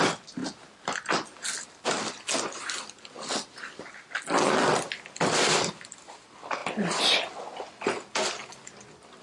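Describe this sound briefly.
Old torn seat cover being cut with scissors and ripped off a BSA Bantam seat base, making irregular tearing, snipping and scraping noises.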